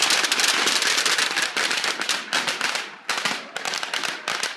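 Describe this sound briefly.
A long string of firecrackers going off in a loud, rapid, continuous crackle of bangs.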